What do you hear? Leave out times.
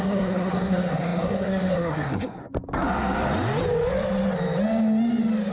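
Motor and propeller of a radio-controlled aircraft, heard from a camera mounted on it: a steady pitched drone that rises and falls with the throttle.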